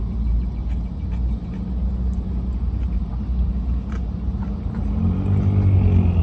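Steady low rumble of a car idling, heard from inside the cabin, swelling a little near the end, with a few light clicks over it.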